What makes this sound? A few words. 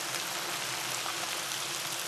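frying food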